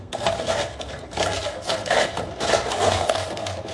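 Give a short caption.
Dry kibble rattling and clattering in a plastic cup as a small dog eats from it.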